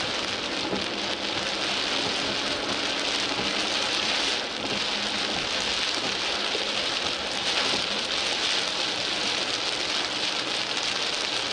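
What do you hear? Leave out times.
Torrential rain pelting the windshield and roof of a moving car, heard from inside the cabin as a steady, dense hiss.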